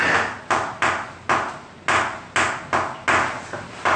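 Chalk striking a chalkboard while writing: about eight sharp taps, roughly two a second, each with a short ringing tail.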